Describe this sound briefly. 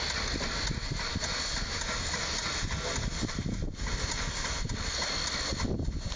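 PKP class Ol49 steam locomotive hissing steam: a loud, steady hiss with a low rumble underneath and a thin high tone over it, dipping briefly a few times.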